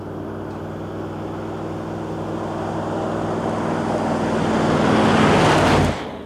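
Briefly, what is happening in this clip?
Toyota LandCruiser 76 series V8 turbo-diesel driving on a gravel road, its engine and tyre noise heard close beside the front wheel.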